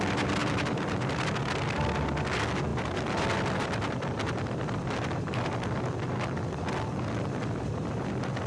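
2004 Hero Honda Splendor Plus's single-cylinder four-stroke engine running steadily while riding at speed, with wind buffeting the microphone.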